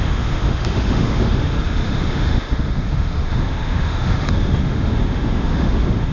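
Steady wind rush and engine noise from a Triumph Street Triple S motorcycle riding along at road speed, the wind buffeting the rider's camera microphone. Two faint clicks break through the roar.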